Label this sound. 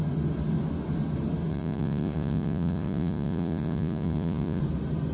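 hammer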